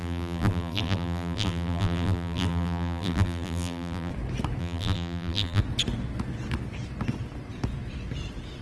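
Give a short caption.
A basketball bouncing on an outdoor hard court as it is dribbled and shot.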